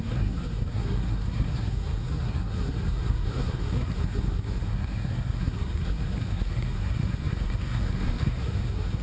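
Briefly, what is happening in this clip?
Ford Trimotor's three radial engines droning steadily with propellers turning, heard from inside the cockpit on final approach to the runway.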